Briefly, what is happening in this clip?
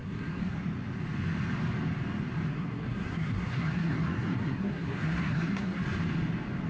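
A long tube swung round and round overhead, giving a continuous low rumbling whoosh that swells with each swing.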